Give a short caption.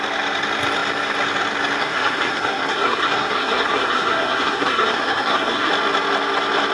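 Conventional milling machine's spindle running as an 18 mm four-flute HSS end mill is hand-fed down, plunge-cutting into ST 41 steel: a steady mechanical hum with several held tones.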